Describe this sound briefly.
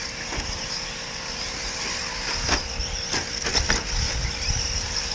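Radio-controlled 4x4 short-course trucks racing on a dirt track: a steady high whine from the trucks over wind rumbling on the microphone.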